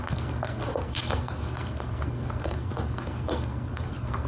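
Fluffy slime being squished and stretched by hand, giving irregular sticky pops and clicks, a few of them louder, about a second in and again around three and a half seconds. The slime is still too sticky and needs more activator.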